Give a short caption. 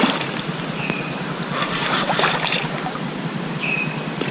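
A hooked bass thrashing at the water's surface beside a kayak: several separate splashes against a low background of lapping water.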